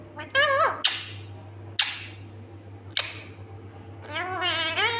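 Rose-ringed (Indian ringneck) parakeet vocalising: a short rising chirp near the start, several sharp clicks with brief harsh rasps in the middle, and a wavering, warbling call about four seconds in.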